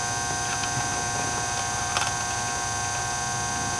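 Steady electrical mains hum with a high steady whine over it. Two faint clicks, near the start and about two seconds in, come from the plastic MAP sensor being twisted loose in the intake manifold by hand.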